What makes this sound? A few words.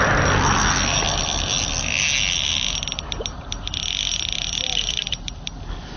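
fishing reel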